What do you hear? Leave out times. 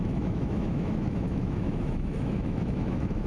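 Airbus A340-600 cabin noise heard at a window seat over the wing: a steady, loud rumble of the four Rolls-Royce Trent 500 engines and the airframe as the airliner rolls along the ground, holding level with no spool-up.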